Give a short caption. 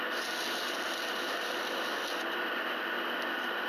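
A half-horsepower two-pole single-phase induction motor runs steadily, spinning an engine valve in a drill chuck.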